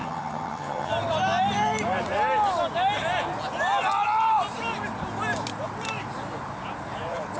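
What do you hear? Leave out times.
Men shouting calls on a rugby pitch.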